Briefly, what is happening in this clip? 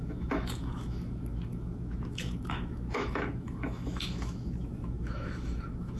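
Close-miked chewing of soft chicken and rice: scattered wet mouth smacks and clicks, about eight in all, spaced irregularly.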